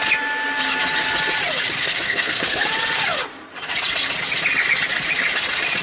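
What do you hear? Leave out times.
A power tool's cutter, sticking up through a workbench, running and cutting a groove into the edge of a plywood piece.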